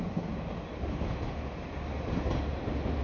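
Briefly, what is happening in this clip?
KiHa 47/KiHa 140 diesel railcars approaching slowly: a steady low rumble of the diesel engines and wheels on the rails.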